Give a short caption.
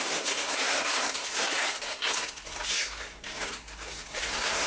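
Latex 260 modelling balloons squeaking and rubbing as they are twisted and tucked together by hand.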